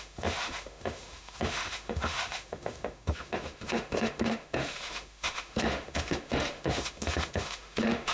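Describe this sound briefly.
A hand mixing a moist okara and shiitake filling in a glass bowl, a dense irregular run of short squishing and scraping sounds.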